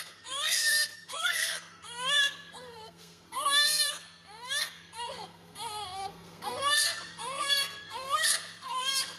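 Newborn baby minutes after birth crying in short, pitched cries that come about once a second, each rising and falling, with a steady low hum underneath.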